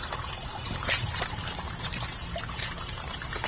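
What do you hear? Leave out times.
Wild turkeys pecking at seed in metal and wooden feeders: faint, scattered sharp taps and ticks.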